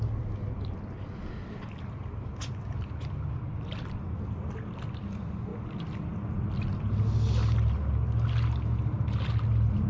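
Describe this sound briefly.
Wind buffeting the microphone at a lake shore.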